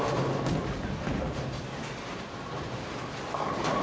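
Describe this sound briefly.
Bowling alley din: balls rumbling down the wooden lanes and pins crashing.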